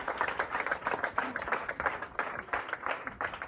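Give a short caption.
A group of children clapping, a fast, fairly faint run of many overlapping hand claps.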